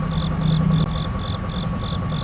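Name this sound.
cricket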